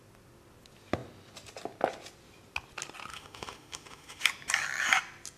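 Light clicks and taps as metal lipstick cases and a small cardboard box are handled, then a brief scraping rustle, the loudest sound, about four and a half seconds in as the lipstick case slides out of its box.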